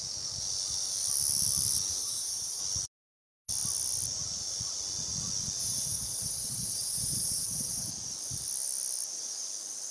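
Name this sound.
insects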